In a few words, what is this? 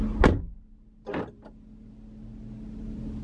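car door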